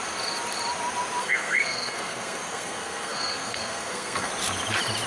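Insects chirping in grass and trees: short high chirps repeating in pairs over a steady high drone. A brief rising-and-falling call cuts in about a second in.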